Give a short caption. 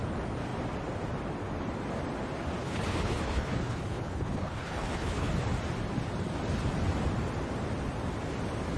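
Ocean surf washing onto a sandy beach in a steady, unpitched wash.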